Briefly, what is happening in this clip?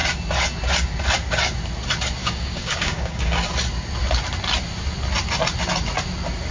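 A dog's claws being filed with a nail file: quick filing strokes repeated over and over, with a steady low hum underneath.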